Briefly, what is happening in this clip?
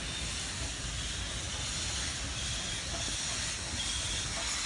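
Beyer Garratt steam locomotive 6029 passing close by, hissing steam from around its cylinders, with clattering wheels that grow louder as it nears.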